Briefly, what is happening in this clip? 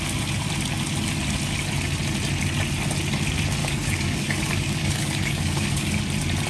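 Chicken pieces sizzling in oil in a frying pan: a steady hiss with small crackles.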